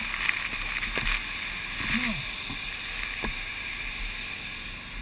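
Fire hose fog nozzle spraying water in a steady hiss, with a few brief knocks.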